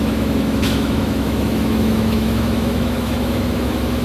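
A steady low mechanical hum, with a faint click about a second in.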